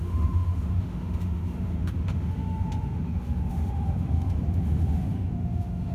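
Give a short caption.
Running sound inside a Shin-Keisei N800-series train car: the Toyo Denki IGBT VVVF inverter and traction motors give a thin whine that slowly falls in pitch as the train slows, over a steady low rumble of wheels on rail, with a few faint clicks.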